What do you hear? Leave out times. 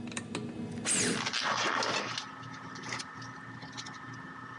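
Power wrench running in three bursts.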